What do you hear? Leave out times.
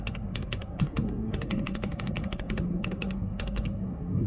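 Typing on an IRON165 R2 custom mechanical keyboard with stock WS Red linear switches in a polycarbonate plate, gasket-mounted, with GMK keycaps. Keystrokes come in rapid bursts with short pauses.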